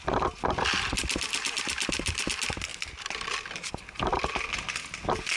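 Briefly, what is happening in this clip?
Paintball markers firing rapid strings of shots in several bursts, each a fast run of sharp pops.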